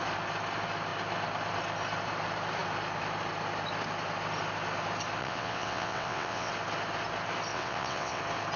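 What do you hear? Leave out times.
Steady, continuous engine noise from a convoy of military trucks and vintage vehicles running as they pull out onto the road.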